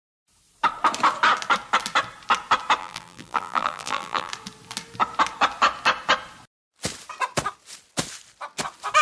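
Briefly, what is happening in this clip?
Chicken clucking.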